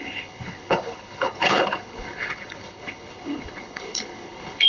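Cumin seeds and a pinch of asafoetida crackling in hot oil in a kadhai, with scattered small pops. Near the end a loud, steady high-pitched tone suddenly cuts in.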